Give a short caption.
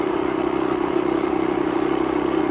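Honda Super Cub 50 (AA01, carburetted) 49 cc air-cooled four-stroke single-cylinder engine and exhaust running at an even pitch while the bike cruises at a steady speed.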